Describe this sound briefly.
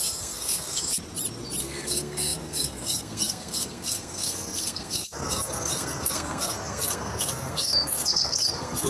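Nestling birds in the nest cheeping.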